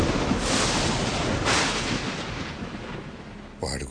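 Thunder rumbling in two swells, about half a second and one and a half seconds in, then fading away.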